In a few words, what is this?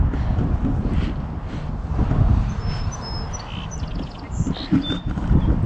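wind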